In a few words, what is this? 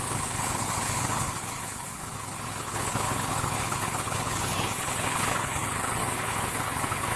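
boat engine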